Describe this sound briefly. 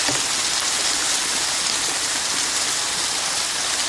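Steady rain falling in an even, dense hiss, with a few sharper, louder drop hits now and then.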